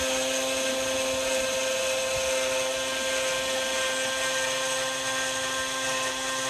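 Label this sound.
router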